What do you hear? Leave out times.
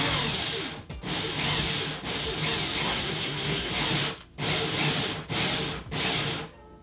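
Power drill driving a bi-metal hole saw through a PVC enclosure panel, the saw teeth grinding and rubbing through the plastic.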